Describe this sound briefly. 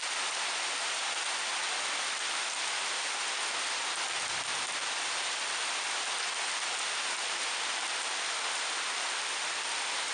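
Heavy thunderstorm rain pouring onto pavement and lawn: a steady hiss, with a few sharper drop hits standing out.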